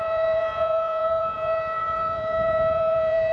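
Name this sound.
warning siren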